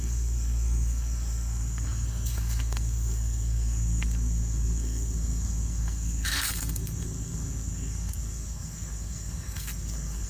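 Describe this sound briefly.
A steady high-pitched chorus of insects in a swampy forest, over a low rumble.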